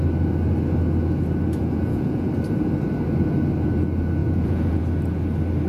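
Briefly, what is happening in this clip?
Steady cabin noise inside a jet airliner in flight: the low rumble of the engines and airflow, with a faint steady high whine.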